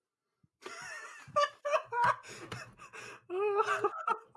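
A person's voice laughing, starting about a second in after near silence.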